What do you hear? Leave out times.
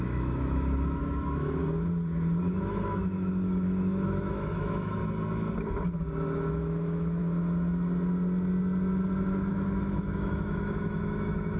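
Locost (Lotus Seven-style) race car engine at racing speed, heard from inside the open cockpit.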